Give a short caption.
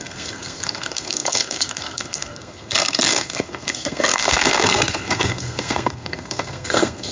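Plastic wrapper of a Panini Prizm baseball card pack being crinkled and torn open by gloved hands.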